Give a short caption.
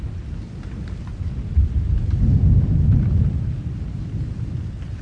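Thunderstorm.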